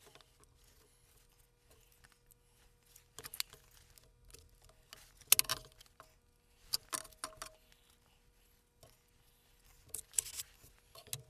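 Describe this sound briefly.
Scattered clicks and knocks from glued plywood pattern pieces being set together on a steel workbench and clamped with plastic spring clamps and bar clamps.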